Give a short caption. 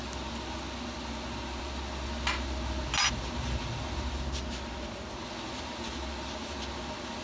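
Cut pieces of stainless square tubing clinking and being set down on a steel welding table: scattered sharp metallic clinks over a steady low hum.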